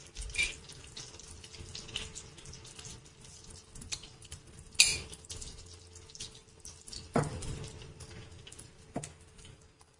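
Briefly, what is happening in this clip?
Ghee melting and heating in a non-stick frying pan, giving faint scattered crackles and ticks.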